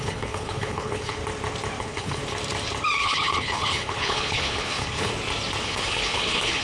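Small sedan's engine running on a street, with an even ticking throughout. About three seconds in, a louder rush of tyre and traffic noise joins it and lasts several seconds.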